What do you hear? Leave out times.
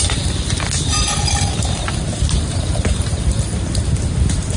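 Small stick campfire crackling, with scattered sharp pops at uneven intervals over a low, steady background.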